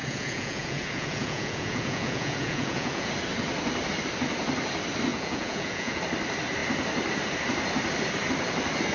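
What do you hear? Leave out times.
A diesel-hauled KAI long-distance passenger train running through at speed.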